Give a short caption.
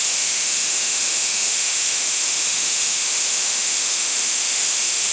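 Rebuilt Bulleid Battle of Britain class steam locomotive 34053 Sir Keith Park starting away with its cylinder drain cocks open, steam hissing loudly and steadily.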